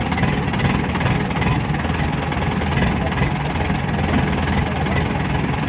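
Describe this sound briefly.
Diesel engine of a crane truck running steadily.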